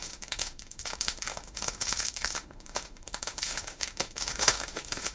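Thin clear plastic bag crinkling and crackling in irregular bursts as fingers work it open to get out a small keychain.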